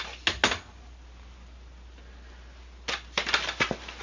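Light clicks and small knocks of hands handling parts on the motorcycle's front end: two clicks about half a second in, then a quick cluster of clicks and taps about three seconds in, over a steady low hum.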